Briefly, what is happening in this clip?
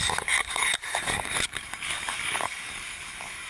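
Riding pillion on a moving motorbike taxi.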